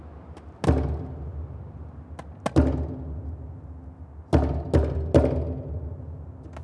Under the GW Parkway on Teddy Rosevelt - Drums, Ocarina, Call/Resp Improv #1
Instruments: Boucarabou (Senegal), Darbuka (Moroccan), Ocarina (Ecuador). Recorded on DR-40